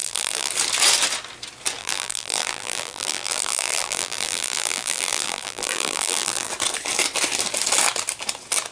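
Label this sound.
paper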